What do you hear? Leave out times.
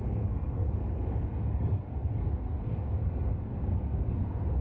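Steady low rumble of the 285 series Sunrise sleeper train running across a steel truss railway bridge, heard from inside the car.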